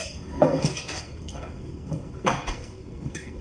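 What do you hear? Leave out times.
Metal pots, lids, steel plates and spoons clinking and knocking as food is served at a table: about five separate sharp strikes.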